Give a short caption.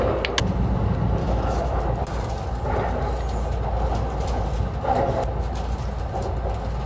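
Steady low rumble of a train running, heard from inside the passenger car.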